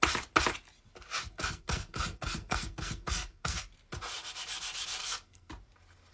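Hand sanding block rubbed back and forth along the edge of a book board, in quick rasping strokes of about four a second. The strokes give way to a steadier rub about four seconds in, then turn faint and sparse near the end. The sanding trims the board's head and tail edges to exact height and leaves a slight bevel.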